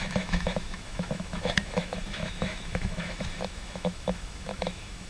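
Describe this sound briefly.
Hands handling an iPad in a folio case and a charging cable on a desk: scattered light knocks, rustles and clicks.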